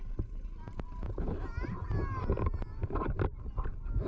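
Indistinct voices chattering on a small boat, with wind buffeting the microphone and a few light knocks.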